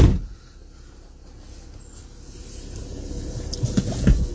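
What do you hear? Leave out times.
Jeep Wrangler engine working the vehicle over rock in short bursts of throttle, with sharp knocks as it bumps over the rock.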